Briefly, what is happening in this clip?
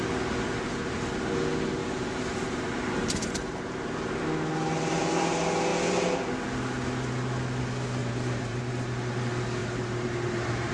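Car engine and road noise heard from inside the moving car's cabin, a steady drone.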